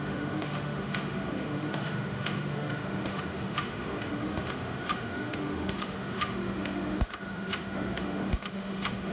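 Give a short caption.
Carton folder-gluer line with tape applicator and hot-melt glue gun running: a steady mechanical hum of belts and rollers under a fast, even train of sharp clicks as the blanks pass through, with a thin steady whine.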